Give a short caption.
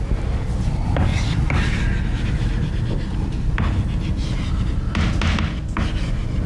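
Chalk writing on a chalkboard: irregular taps and short scratches as each letter is stroked out, over a steady low room hum.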